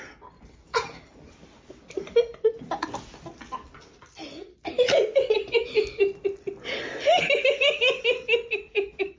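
A person laughing in a long run of quick pulses from about halfway in, the pitch falling slowly through the run. A sharp click comes about a second in.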